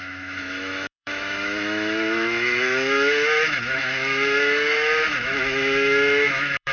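Kohler-powered Prototype 1 race car's engine heard from inside the cockpit, accelerating hard out of a slow first-gear corner. Its pitch climbs, drops sharply with quick upshifts about three and a half and five seconds in, and climbs again each time. The audio cuts out briefly about half a second in and again near the end.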